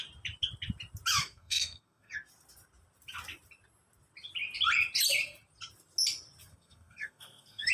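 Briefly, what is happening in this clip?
A mixed aviary of small cage birds chirping and squawking.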